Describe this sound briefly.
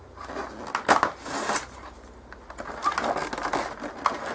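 A scale model truck's clear plastic blister pack being handled and opened by hand: irregular crinkling and crackling of stiff plastic, with many sharp clicks.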